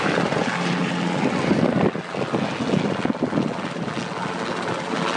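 Small piston-engined helicopter hovering low, its rotor beating steadily over a constant engine drone.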